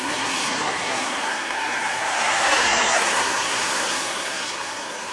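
A motor vehicle passing on a wet road: the hiss of tyres on wet asphalt swells to a peak about two and a half seconds in and then fades, with a steady engine tone at the start.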